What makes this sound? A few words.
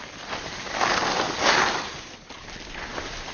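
skis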